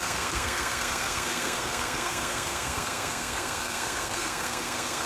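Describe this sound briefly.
Diced tomato, onion and sweet pepper sautéing in oil in a stainless steel pan, giving a soft, steady sizzle.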